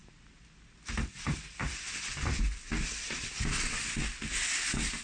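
Thin plastic shopping bag crinkling and rustling as a cat caught in it wriggles and rolls on her back, with soft thumps under several of the rustles. The rustling starts about a second in and comes in a run of irregular bursts.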